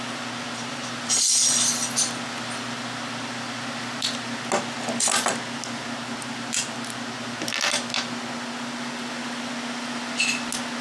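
Plastic Lego bricks clicking and clattering in the hands as they are picked through and pressed together: a soft rustle about one and a half seconds in, then scattered sharp clicks, over a steady low hum.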